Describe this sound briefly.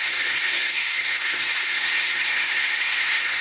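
Handheld angle grinder with an abrasive disc cutting into a metal TV frame rail: a steady, high-pitched grinding of disc on metal.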